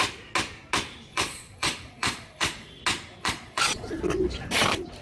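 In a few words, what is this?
hammer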